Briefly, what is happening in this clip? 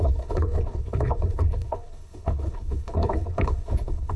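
A fishing kayak on the water: small knocks and clicks against the hull with a low rumble of water.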